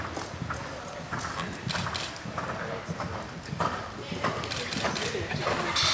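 Horse's hoofbeats on the sand footing of a riding arena as a ridden horse canters around the jumps, with a louder burst of hoofbeats near the end as a second horse passes close.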